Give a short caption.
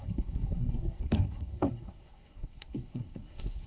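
Water slapping against a plastic kayak hull, with wind buffeting the microphone in a gusty low rumble.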